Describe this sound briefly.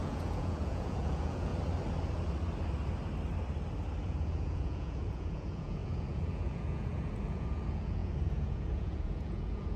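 Steady low rumble of diesel semi-truck engines idling and running.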